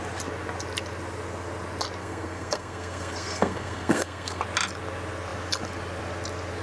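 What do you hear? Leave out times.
A wooden spoon scraping and tapping against a plastic food container and a stainless steel pot as leftover soup is scraped out.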